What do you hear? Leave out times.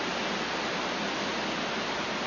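Steady rain falling, an even hiss with no separate drop hits or changes in strength.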